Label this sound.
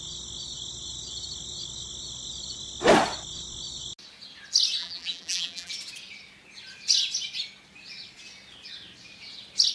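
bird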